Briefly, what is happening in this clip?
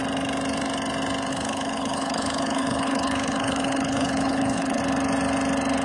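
8mm sound film projector running.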